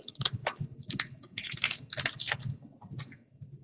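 Hockey trading cards being slid and flicked through by hand: short papery clicks and rustles of card stock in quick irregular clusters, dying away near the end.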